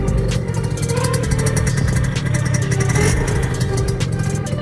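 Piaggio Zip scooter's tuned 70cc single-cylinder two-stroke engine running under way at a fairly steady pitch, with frequent sharp clicks and rattles from riding over gravel.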